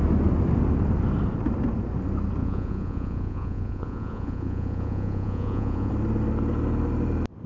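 Motorcycle engine running steadily under way, with road and wind noise, heard from a camera on the bike; it eases a little in the middle and picks up again, then cuts off abruptly near the end.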